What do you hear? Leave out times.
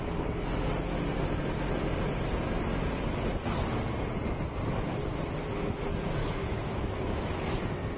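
Wind rushing over the microphone and a small scooter's engine running at cruising speed, its pitch drifting slightly up and down.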